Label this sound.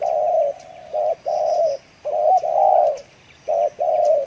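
spotted dove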